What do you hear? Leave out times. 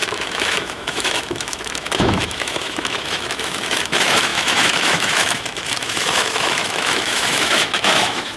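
Black plastic garbage bags rustling and crinkling in irregular crackles as they are pulled and folded around an engine.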